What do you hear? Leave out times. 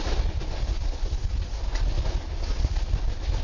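Indian Railways passenger coach running at speed, heard from its open doorway: a steady rumble and clatter of wheels on rails.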